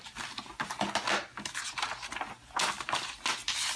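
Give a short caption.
A large sheet of paper being handled, unfolded and spread flat on a table: irregular crinkles and rustles with a few sharper snaps of the paper.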